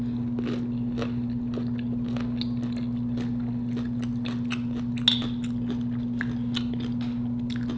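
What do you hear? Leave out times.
Close-up crunching and chewing of loaded tortilla chips (nachos with cheese and chili).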